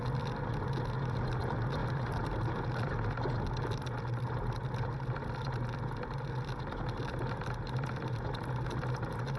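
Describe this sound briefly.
Polaris RZR side-by-side driving on a gravel dirt road: a steady low engine and drivetrain drone, with tyre and gravel noise and occasional clicks and knocks from stones and rattles.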